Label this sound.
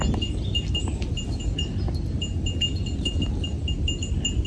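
bell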